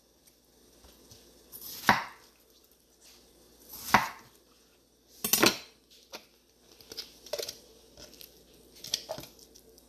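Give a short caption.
Chef's knife cutting through watermelon and striking a wooden cutting board.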